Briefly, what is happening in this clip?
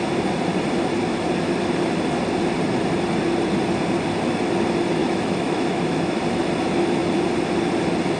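Steady cabin noise inside a Boeing 767-400ER on the ground before take-off: the jet engines running at low power, an even rush with a constant hum.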